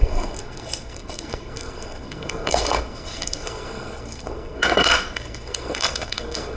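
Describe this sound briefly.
A chef's knife cutting through an onion on a wooden cutting board, with the crackle and tearing of its dry papery skin being split and peeled off.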